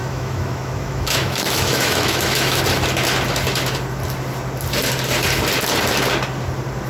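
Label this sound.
paper wrapping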